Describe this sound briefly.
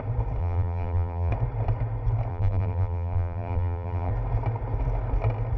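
Bicycle rolling over a concrete sidewalk, heard through a handlebar-mounted camera: a steady loud rumble of tyre and road vibration with many small ticks and knocks from bumps and joints in the pavement.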